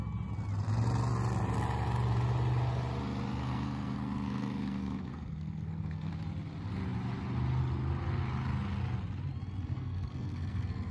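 Monster truck engine running and revving hard, its pitch stepping up and down as the throttle opens and closes.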